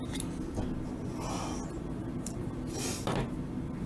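A small metal hand tool handled on the workbench: a brief scraping rub about one and a half seconds in, then one sharp metallic click a little after three seconds.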